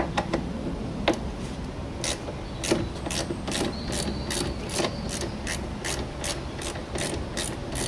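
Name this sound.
ratchet wrench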